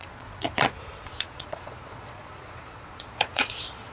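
A handful of sharp clicks and taps of metal multimeter probe tips against the terminals of a cooling-fan resistor, the loudest a little under a second in and two close together about three and a half seconds in.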